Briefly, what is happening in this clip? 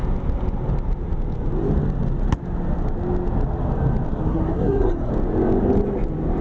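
McLaren 12C's twin-turbo V8 heard from inside the cabin at speed, over road and wind noise. The engine note drops.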